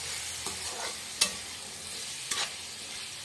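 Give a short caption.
Chopped tomatoes and minced meat sizzling in hot oil in a frying pan, stirred with a metal spoon that clicks and scrapes against the pan now and then.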